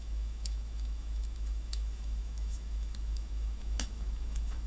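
Snap-fit plastic model-kit parts being pressed together by hand: scattered light clicks, the sharpest about four seconds in, over a steady low hum.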